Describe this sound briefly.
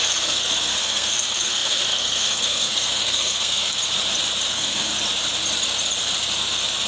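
Fiat 480 diesel tractor running steadily under load with a front-mounted reaper cutting standing maize and sorghum fodder; a steady high-pitched whine from the machinery sits over the engine.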